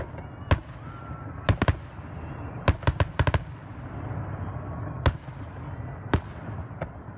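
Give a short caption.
Fireworks display.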